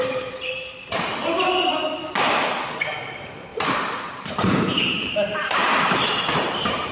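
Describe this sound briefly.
Badminton rackets hitting a shuttlecock back and forth in doubles rallies.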